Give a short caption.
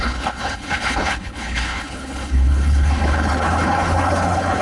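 Off-road vehicle's engine working over a rock ledge.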